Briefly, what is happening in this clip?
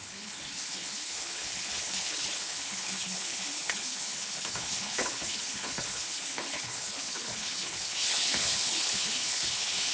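Sliced brown and white button mushrooms sizzling in a hot non-stick frying pan and being stirred with a wooden spatula.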